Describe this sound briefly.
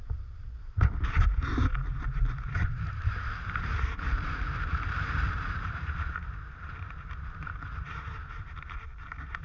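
Wind buffeting the microphone of a pole-mounted camera as a skier descends, with the steady hiss of skis sliding over packed snow.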